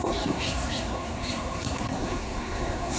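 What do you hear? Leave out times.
Two small pressed-steel Mamod traction engine coal scuttles set down on a wooden table.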